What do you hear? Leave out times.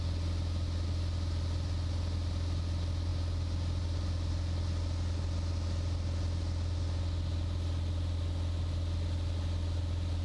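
Single-engine light aircraft's piston engine and propeller running steadily in flight, heard inside the cockpit: a loud, low, even hum with a few fixed tones above it.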